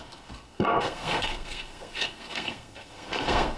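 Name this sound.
handsaw and hammer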